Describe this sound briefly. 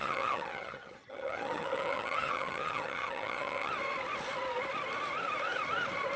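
Traxxas Summit RC truck's electric motor and drivetrain whining.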